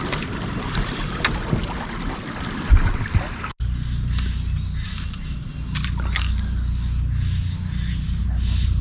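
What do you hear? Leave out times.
Gear clicks and knocks against a plastic kayak.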